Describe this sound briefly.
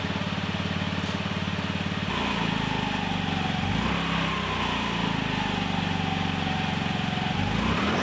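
Honda Metropolitan scooter's small single-cylinder four-stroke engine.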